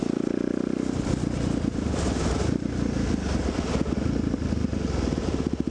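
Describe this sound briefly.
Suzuki DR-Z trail bike's single-cylinder four-stroke engine running under way, heard from on the bike, over a steady hiss of tyres on the wet road.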